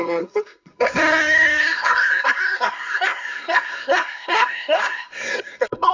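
A young woman laughing in a long run of short rising giggles. Near the end a loud steady beep tone cuts in.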